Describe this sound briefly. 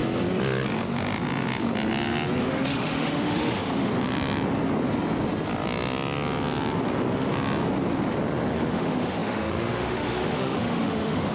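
Several dirt bike engines revving, their pitch rising and falling over and over, heard from a moving bike, a two-stroke Suzuki RM85, with other bikes close alongside.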